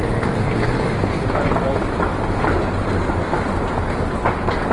München-Flughafen, Germany - Walking in the airport
Walking in the airport